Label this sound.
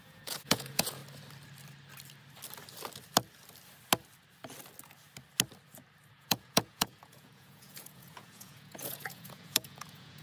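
hatchet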